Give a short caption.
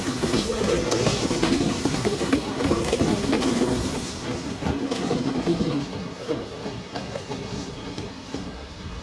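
Nagano Electric Railway 1000 series electric train (a former Odakyu 10000 HiSE) running slowly through the station, its wheels clacking over rail joints and points.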